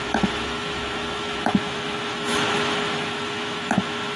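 Computer pointer button clicked three times, about a second and a half apart, each click a quick pair of ticks, over a faint steady electrical hum.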